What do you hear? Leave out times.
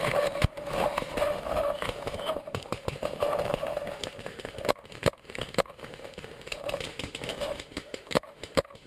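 Dry branches and brush crackling and snapping in many irregular sharp cracks as someone forces a way through a thicket.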